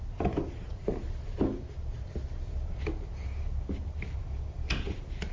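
Hands working a wet vinyl decal onto a plastic ATV side panel with a paper towel and a plastic squeegee: irregular light taps, rubs and rustles, with two sharper clicks near the end, over a steady low hum.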